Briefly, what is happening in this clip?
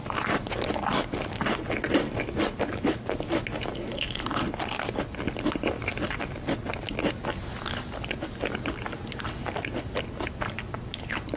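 Close-miked biting and chewing of a green-glazed pastry with a crisp crust.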